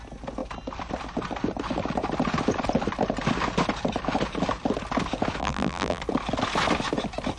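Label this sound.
horse hooves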